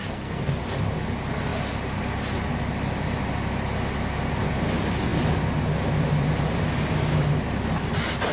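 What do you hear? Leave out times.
Fire engine's engine and pump running steadily, under the hiss of a hose stream spraying onto a burning car and sending off steam, with several sudden louder rushes of spray noise.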